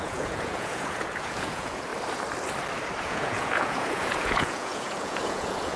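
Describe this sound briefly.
Small sea waves washing and breaking against shore rocks, a steady wash.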